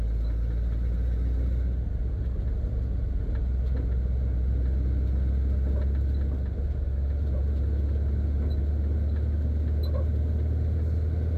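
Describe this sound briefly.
A 1970 Chevy C50 dump truck's engine is running while the truck drives along, heard from inside the cab as a steady low drone.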